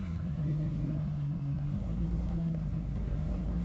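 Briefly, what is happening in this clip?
Jeep Wrangler engine running at low speed off-road, its engine note dipping and rising slowly as the throttle changes.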